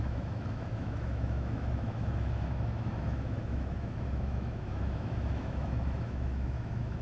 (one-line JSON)
{"title": "late aftrenoon sea, Novigrad - while reading, silently", "date": "2014-07-17 19:49:00", "latitude": "45.32", "longitude": "13.55", "timezone": "Europe/Zagreb"}